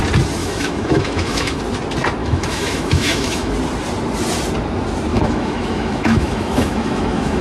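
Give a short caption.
Packaged bed sheet being handled and unwrapped: brief rustles of its packaging and small clicks.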